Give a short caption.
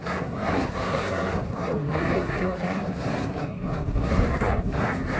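Pilot RC Extra 330LX model aerobatic plane's ZDZ 97cc two-stroke petrol engine with an RE3 tuned pipe, driving its propeller in flight.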